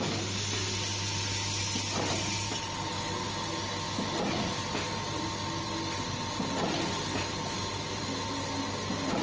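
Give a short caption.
Automatic ferrule crimping machine with a vibratory bowl feeder running: a steady low hum from the feeder.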